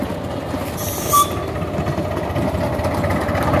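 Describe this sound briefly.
Ride-on miniature railway trains running on the track. One passes and fades away.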